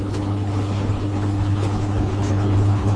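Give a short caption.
Oliebollen dough balls frying in hot oil in an electric deep fryer: a steady sizzle with many small crackles and pops, over a constant low hum.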